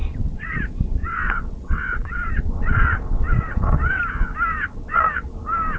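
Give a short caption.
House crows cawing.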